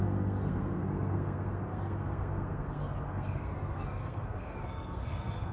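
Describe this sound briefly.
Woodland birds chirping.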